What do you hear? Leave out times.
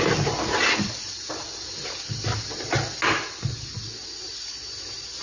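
A spoon stirring a thick, sticky batter of flour and melted jaggery in a stainless steel bowl, with irregular knocks and scrapes against the bowl's side.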